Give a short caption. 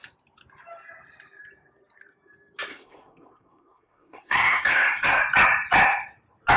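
A dog barking.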